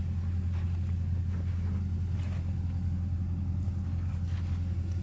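Excavator's diesel engine running steadily, a low rumble that does not change, with a few faint crunching steps on loose rock.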